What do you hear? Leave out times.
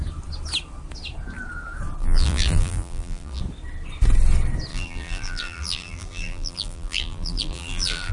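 Wild birds calling in open country.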